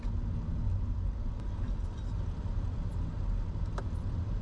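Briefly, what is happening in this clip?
A car driving on the road, a steady low rumble of tyres and engine heard from inside the cabin.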